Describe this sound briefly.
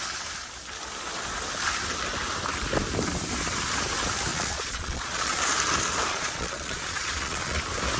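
Wind buffeting the microphone while moving downhill on a ski slope, with the hiss of sliding over groomed snow.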